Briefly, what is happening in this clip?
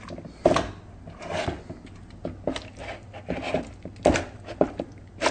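Raw marinated chicken leg quarters being lifted out of a bowl and laid in an air fryer basket.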